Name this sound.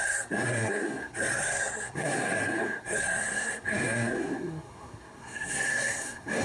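breathing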